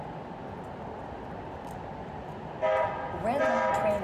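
Steady downtown street noise, then near the end a short, loud horn toot followed by a louder wavering tone.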